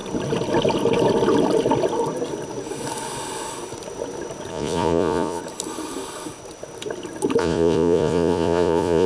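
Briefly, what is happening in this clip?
Scuba diver breathing through a regulator underwater: a short hiss on each inhale.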